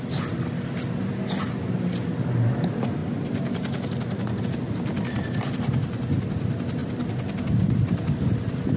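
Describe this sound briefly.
Coarse gritty bonsai soil mix crunching and rattling in a plastic pot as a chopstick is pushed in and worked around the roots, in irregular scrapes with a few louder bursts, over a steady low hum.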